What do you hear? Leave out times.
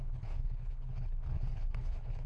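Steady wind rush and buffeting on the microphone of a Honda Gold Wing GL1800 touring motorcycle riding at highway speed, with the bike's flat-six engine running underneath.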